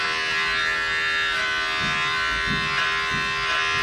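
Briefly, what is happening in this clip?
Corded electric hair clipper running with a steady buzz while cutting hair at the back of the head.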